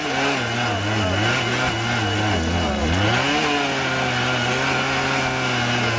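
Two-stroke petrol rail disc cutter running at high speed while its abrasive wheel cuts through a steel rail. It cuts in abruptly, and the engine pitch wavers and dips under the load of the cut about two and a half seconds in, then holds steady.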